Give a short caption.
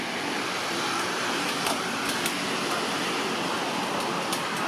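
Steady, even hiss of outdoor background noise.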